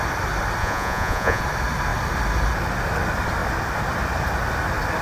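Steady low rumble of idling vehicle engines and street noise, with no sudden sounds.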